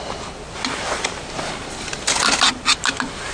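Chopsticks scraping minced meat off a foam tray into a plastic bowl and working it into the chopped leek, with a quick run of clicks and taps against the bowl about halfway through and a short scrape near the end.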